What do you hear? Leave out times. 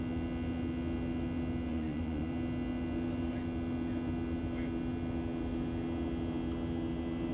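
Cabin noise of a Boeing 737-800 climbing after takeoff, heard inside the cabin: the CFM56-7B turbofans run at climb power as a loud, steady rumble with several steady whining tones over it.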